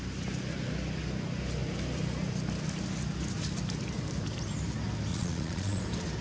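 Steady outdoor background hiss with a low hum underneath, and a few faint clicks near the end.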